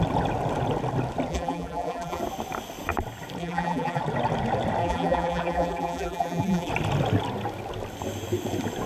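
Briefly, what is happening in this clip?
Scuba divers breathing through regulators, heard underwater.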